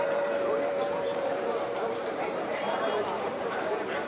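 Chatter of many people talking at once in a crowd, with the hum of a church bell dying away in the first second.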